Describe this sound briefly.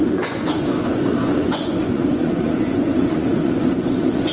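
Restaurant gas wok burner running at full flame under a wok, a loud steady rushing noise, with a metal ladle knocking and scraping against the wok a few times.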